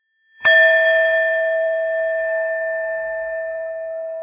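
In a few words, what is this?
singing bowl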